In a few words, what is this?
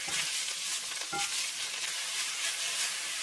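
frying pan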